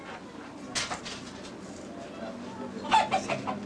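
Chickens clucking, with a sharp knock about a second in and a short run of high clucks near the end.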